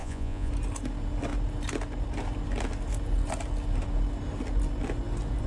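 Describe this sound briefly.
Matcha-powdered ice being bitten and crunched close to the microphone, with a dense run of sharp cracks and crunches throughout, and chopsticks scraping and knocking ice in a takeaway tray. A steady low hum runs underneath.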